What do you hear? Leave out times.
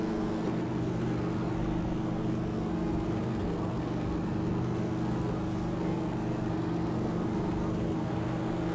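Piston-engined helicopter in cruise flight, heard from inside the cabin: a loud, steady drone of engine and rotor.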